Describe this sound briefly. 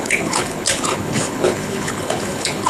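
Close-up eating sounds of a person chewing rice and curry eaten by hand: many short wet clicks and smacks from the mouth.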